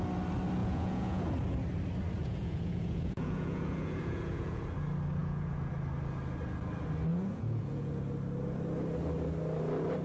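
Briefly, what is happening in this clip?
Car engines at full throttle in a highway roll race alongside a Ford Mustang GT 5.0, heard from inside one of the cars. The pitch climbs through each gear and drops back at several upshifts, over steady road and wind rumble.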